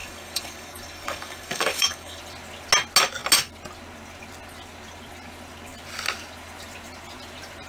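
Small hard items clinking on a glass work surface: three sharp clinks in quick succession about two and a half seconds in, with a few fainter taps before and after.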